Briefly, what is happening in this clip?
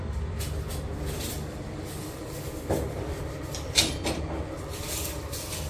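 Scattered light knocks and clicks of hand tools and wall fixings being handled, about eight in all.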